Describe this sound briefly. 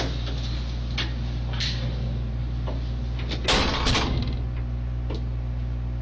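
Steady low electrical hum of a room recording, broken by light clicks and knocks.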